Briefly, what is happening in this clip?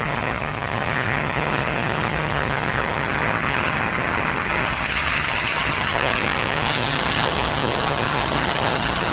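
Water from a pool's water-feature spout pouring onto a swimmer's head and splashing right onto the microphone, a loud steady rush of falling and splashing water.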